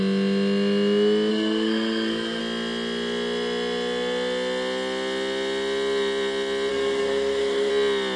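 Homemade optical engine-sound simulator imitating a Subaru EJ20 flat-four with equal-length exhaust, revved high toward 8000 rpm: a loud whine of several tones whose pitch creeps upward, then drops sharply near the end as the revs fall. At these revs its imitation power-steering-pump whine stands out.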